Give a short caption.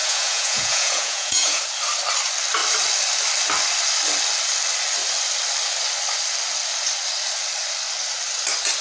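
Red sauce sizzling in a metal pan, a steady hiss that slowly fades, with a few short knocks and scrapes of a utensil against the pan.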